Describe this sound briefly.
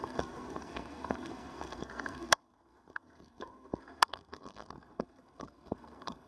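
Bicycle ride heard through an action camera: a steady rumble with many sharp clicks and knocks over the concrete path, and wind on the microphone.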